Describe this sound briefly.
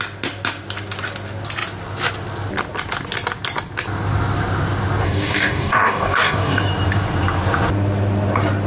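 Kitchen cooking sounds.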